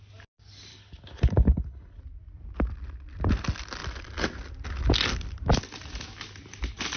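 Foil snack packet crinkling and being torn open by hand, with several dull bumps as the bag is handled.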